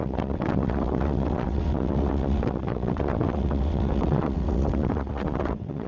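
Strong wind buffeting the microphone over a small dinghy's outboard motor and water slapping the hull as it crosses choppy water. The rumble eases about five and a half seconds in.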